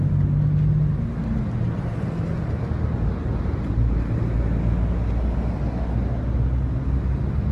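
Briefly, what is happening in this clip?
A heavy truck hauling a shinkansen car on a long trailer passes slowly with its escort traffic, diesel engines running low and steady.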